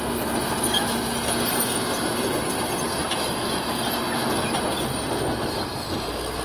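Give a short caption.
Bulldozer's diesel engine working steadily, with a high squeal and clank from its crawler tracks.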